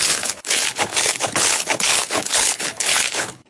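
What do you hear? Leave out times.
Hands kneading and pressing slime.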